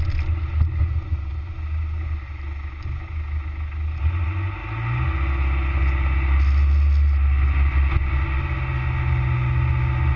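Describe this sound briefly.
Car driving on beach sand, heard from a camera mounted low on the car's side: steady engine rumble and tyre and wind noise.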